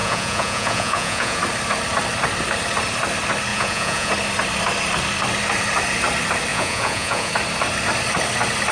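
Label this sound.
car engine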